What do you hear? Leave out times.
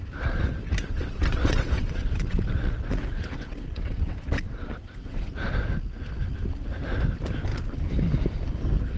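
Mountain bike riding fast down a dirt singletrack: tyres rolling over packed dirt and roots with a steady low rumble, and frequent clicks and rattles from the bike over the bumps.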